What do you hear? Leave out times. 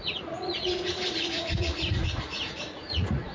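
Chickens clucking.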